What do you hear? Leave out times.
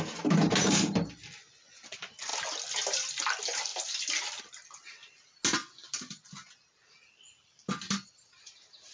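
Household handling noise at a stone cooking hearth.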